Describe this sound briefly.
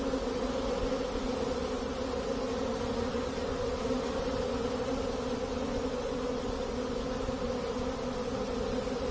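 Steady buzz of a great many honeybees flying around busy hive entrances.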